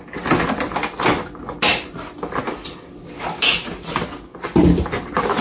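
Cardboard-and-plastic toy box being worked open by hand: irregular sharp clicks and snaps with light rustling of the packaging.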